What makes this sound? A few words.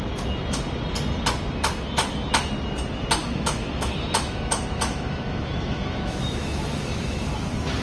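clicks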